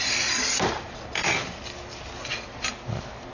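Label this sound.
tile cutter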